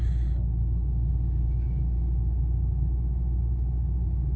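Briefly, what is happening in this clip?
Car being driven, heard from inside the cabin.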